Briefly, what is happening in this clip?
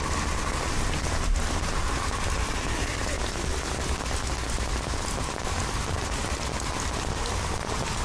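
Rain pattering on an umbrella overhead: a steady dense patter with scattered louder single drops tapping on the canopy, over a low rumble.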